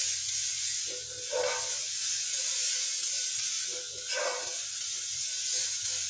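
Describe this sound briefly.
Mixed vegetables (broccoli, bell peppers and carrots) sizzling in a hot frying pan.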